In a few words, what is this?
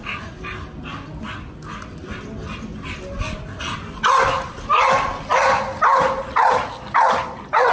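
dog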